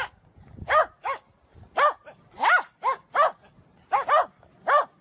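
A corgi barks about ten times in short, high barks, each rising and falling in pitch, spaced unevenly.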